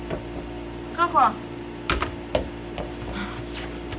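A few sharp knocks from a small toy basketball being thrown and bouncing, the strongest about two seconds in. A short falling vocal sound comes a little after a second in.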